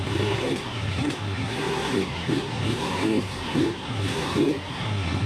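Honda TMX 155 single-cylinder four-stroke engine running through a new Takasago stock-type muffler, revved up and down repeatedly, about twice a second.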